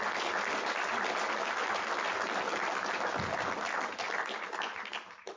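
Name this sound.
audience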